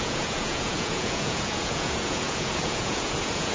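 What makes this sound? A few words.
river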